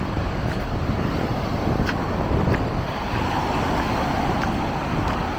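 Wind buffeting the microphone: a steady low rumble over a wash of noise, with two faint clicks about one and a half and two and a half seconds in.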